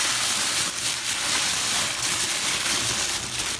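Tissue paper crinkling and rustling continuously as a hand grips a wrapped item and pulls it out of a cardboard box.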